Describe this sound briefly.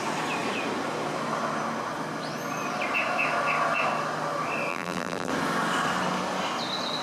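Common mynas calling.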